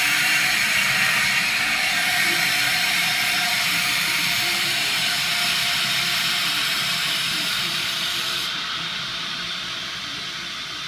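Toilet tank refilling: water hisses steadily through the ball-float fill valve. The hiss slowly gets quieter as the float rises and the valve closes off, losing its highest hiss about eight and a half seconds in.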